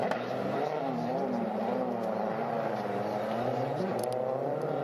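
Ford Focus WRC rally car's engine revving hard through the stage, its pitch rising and falling repeatedly as the driver works through the gears, with a couple of sharp clicks.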